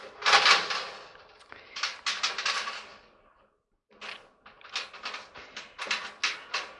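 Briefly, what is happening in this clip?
The coiled wire of a clothes dryer's heating element scraping and rattling against the sheet-metal heater pan as it is worked into place.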